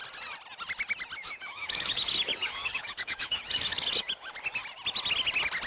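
Whistling ducks (belibis) calling as a flock, a lure call for drawing in a flock. Rapid trains of short, high whistled notes come in repeated bursts, with several voices overlapping.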